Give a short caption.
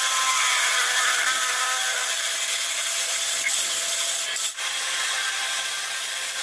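Drill press boring a hole through a steel flat bar.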